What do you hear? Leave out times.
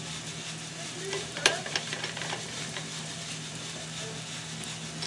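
Drum coffee roaster running with a steady hum and hiss, with light crackling.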